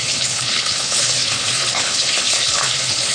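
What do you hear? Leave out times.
Sliced onions sizzling as they fry in hot oil in an aluminium pressure cooker pot.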